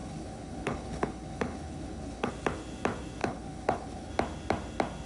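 A stylus clicking against a tablet's glass screen during handwriting: about a dozen short, light taps at uneven intervals, a sharper one at the very start.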